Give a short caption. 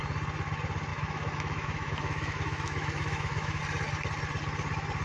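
A small engine running at a steady, unchanging speed with a low, even hum.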